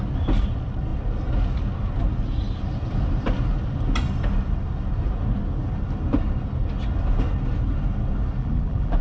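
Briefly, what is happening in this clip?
Passenger train rolling along the track: a steady low rumble with scattered wheel clicks.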